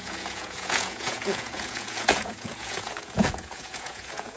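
Plastic poly mailer bag crinkling and rustling as it is torn open by hand, with a few sharper crackles.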